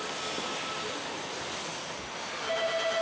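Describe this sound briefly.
Steady machinery noise of a motorcycle assembly line.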